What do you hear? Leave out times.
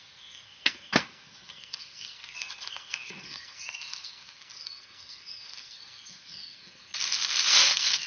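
Small birds chirping repeatedly over outdoor background, with a few sharp knocks from a plastic storage bin being moved.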